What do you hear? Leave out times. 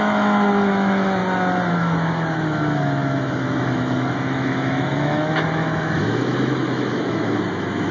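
Off-road 4x4 engine revving up and easing off in several long swells as it works through deep snow, with a couple of sharp knocks in between.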